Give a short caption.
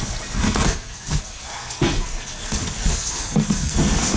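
A knife cuts the packing tape on a cardboard shipping box while the box is handled and shifted, giving irregular scrapes and knocks against the cardboard.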